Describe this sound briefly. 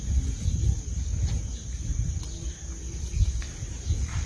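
Rural outdoor ambience: a steady high insect drone over a low, uneven rumble, with a few faint ticks.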